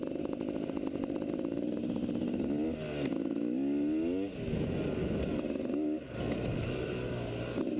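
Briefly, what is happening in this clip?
2012 KTM 250 XCW two-stroke single-cylinder dirt bike engine under way on a dirt trail, its revs climbing and dropping repeatedly with the throttle and gear changes, with brief dips when the throttle is shut.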